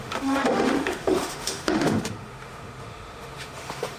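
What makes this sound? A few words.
fuel pump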